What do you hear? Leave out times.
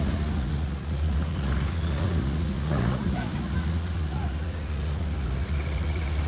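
Engines of off-road 4x4 trucks revving hard under load in mud, pitch climbing and falling again and again. The sound comes in three separate takes, each cut off abruptly. The last take settles into a steady low running note with a couple of short revs.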